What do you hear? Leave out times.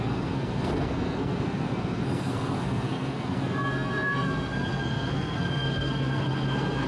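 LA Metro light rail train running through an underground station: a steady rumble and hum, with faint high tones above it.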